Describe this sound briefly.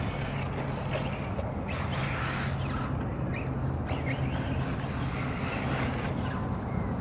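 Kyosho MP9e electric 1/8-scale buggy running laps on a dirt track, its motor and tyres coming and going and growing louder several times as it passes, over a steady low hum.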